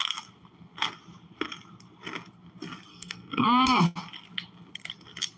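A spoon scraping and clicking against hardened cornstarch and the thin plastic of a cut-open water bottle, in a string of separate short strokes. The cornstarch is set solid and hard to dig out. A short hummed vocal exclamation, rising then falling, comes about two-thirds of the way through.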